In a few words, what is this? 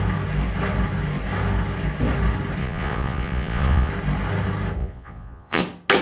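washing machine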